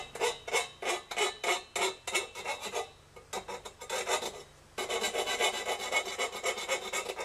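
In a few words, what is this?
hand file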